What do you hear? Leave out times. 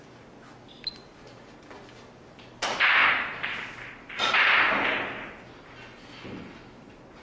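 Hard clacks of pool balls on a heyball table.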